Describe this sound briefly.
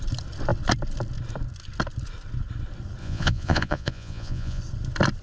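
Mountain bike ridden fast down a rough trail: a steady low rumble with many sharp clacks and knocks as the bike rattles over rocks and bumps.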